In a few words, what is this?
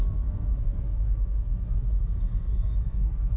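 car interior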